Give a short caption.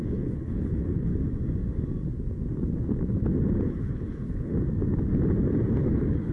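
Wind buffeting the microphone of a riser-mounted camera during paraglider flight.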